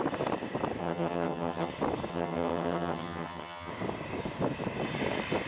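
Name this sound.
aircraft engine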